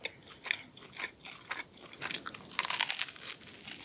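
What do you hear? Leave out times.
Close-miked eating of a flaky mini croissant: a steady run of crisp pastry crackles and chewing, with several louder crunchy bites scattered through.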